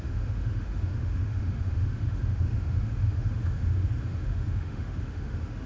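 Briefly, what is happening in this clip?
Car cabin noise while driving on a paved road: a steady low rumble of engine and tyres.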